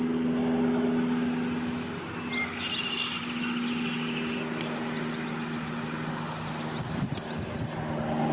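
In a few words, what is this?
bluebird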